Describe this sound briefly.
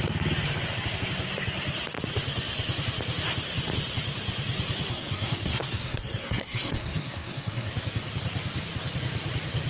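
An engine running steadily nearby.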